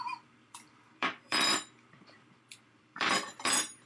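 Metal teaspoons clinking and clattering: a few sharp, ringing knocks, in two pairs.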